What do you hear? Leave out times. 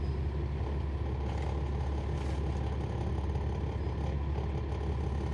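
Cummins ISL9 inline-six diesel engine of a NABI 40-SFW transit bus idling steadily, heard from inside the bus, a deep even hum with no revving.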